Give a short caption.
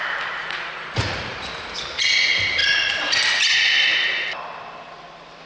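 Table tennis rally: the celluloid ball knocks off rackets and table.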